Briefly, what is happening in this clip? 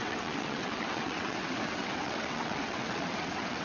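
Steady rush of flowing water.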